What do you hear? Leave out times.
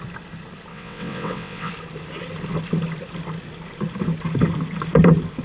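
Shallow rapid water rushing past an aluminium-style canoe hull as the canoe is walked up the current, with scattered small knocks from the boat being handled.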